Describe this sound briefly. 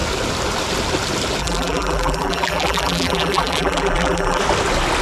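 Small river's water rushing and trickling steadily.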